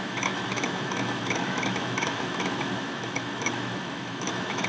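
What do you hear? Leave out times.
Runs of small, rapid clicks from a computer mouse scroll wheel as a file list is scrolled, over a steady hiss and a thin high whine.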